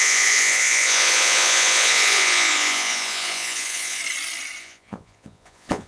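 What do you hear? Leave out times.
Angle grinder with a cut-off disc cutting steel tube, a loud steady whine.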